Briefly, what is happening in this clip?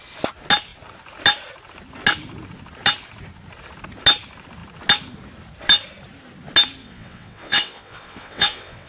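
Hammer striking a heat-treated steel earth anchor driver, driving an MB Super Stick earth anchor into very hard ground.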